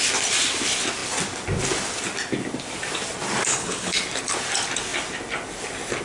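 Soft closed-mouth chewing: faint wet mouth clicks and smacks, a few sharper ones between about two and five seconds in.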